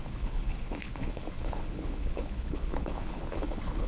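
Close-miked chewing of a turkey sausage, egg and cheese bagel sandwich, with many short, irregular mouth clicks.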